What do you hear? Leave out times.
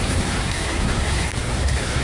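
International fire truck's engine running, a steady low rumble under a constant hiss.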